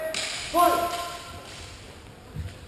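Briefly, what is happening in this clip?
Sword-and-buckler fencing: a few sharp knocks and clashes of swords and bucklers, spread through the bout, under the voices of people around a large, echoing sports hall.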